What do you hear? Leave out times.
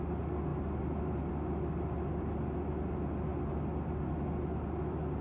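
Steady drone of a jet airliner heard from inside the cabin.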